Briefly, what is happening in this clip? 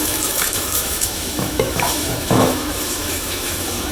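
Wire whisk mixing flour and water into a batter in a bowl: quiet stirring.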